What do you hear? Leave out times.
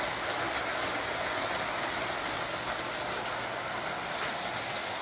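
Model trains running around a floor layout.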